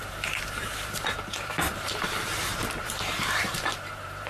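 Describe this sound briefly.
A rolling pin pressed over a diamond painting canvas to stick it to its foam backing: scattered light clicks and rubbing.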